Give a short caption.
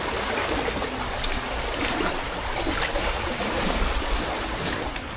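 Sea waves washing over a rocky shore: a steady rushing hiss with a few faint clicks.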